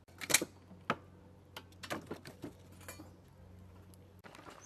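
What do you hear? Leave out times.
Metal cookware clinking and knocking: an aluminium soup pot.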